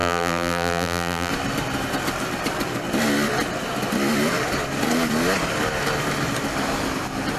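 Dirt bike engine ridden on a rocky trail, heard from on board, its pitch rising and falling several times as the throttle is opened and closed.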